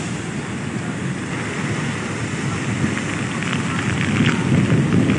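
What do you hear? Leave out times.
Heavy storm surf crashing with strong typhoon wind buffeting the microphone.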